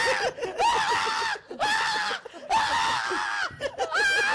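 A man screaming in a string of long, held shrieks, about five in a row, the last one pitched higher. He is acting out the screams of a night terror.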